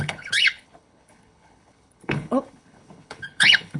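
Cockatiel giving two short, high chirps, one about half a second in and a louder one near the end.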